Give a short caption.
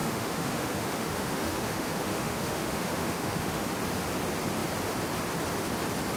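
Waterfall rushing: a loud, steady roar of falling water.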